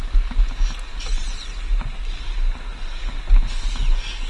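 Water slapping against the hull of a small open boat on the sea, over an uneven low rumble, with scattered knocks and clicks.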